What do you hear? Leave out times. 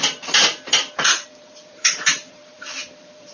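Steel surgical instruments clicking and clinking: hemostats, forceps and their ratchets.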